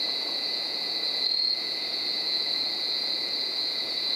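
Crickets trilling in a steady, continuous night chorus, high-pitched and unbroken.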